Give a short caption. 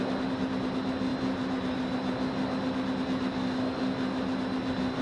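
Quadcopter's electric motors and propellers heard from a camera mounted on the craft: a steady low hum with a thin high whine on top and a constant rush of air, unchanging in pitch and level.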